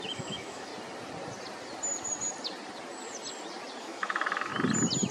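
Small wild birds calling faintly: rows of quick repeated chirps and a few high whistles sliding down in pitch, with a short buzzing trill about four and a half seconds in. A brief low rumble comes in near the end.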